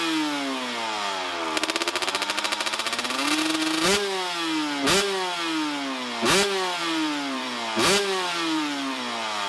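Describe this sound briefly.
2020 Kawasaki KX125 two-stroke dirt bike engine on a stand.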